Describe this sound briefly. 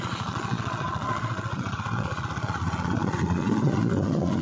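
Motorcycle engine running steadily while riding, its firing pulses heard as a fast, even low throb.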